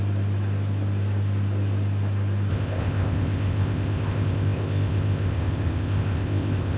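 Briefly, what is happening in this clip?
Electrolux EWF 16589 W front-loading washing machine running its 60 °C cotton wash: a steady low hum over a fainter rushing noise. The owner judges the machine's drum bearings to be worn out.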